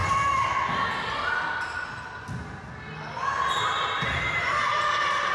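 Volleyball play in a gym: a volleyball thuds several times as it is hit or bounces on the court, over voices calling across the hall.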